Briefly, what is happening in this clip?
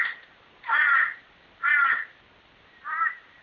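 Torresian crow cawing.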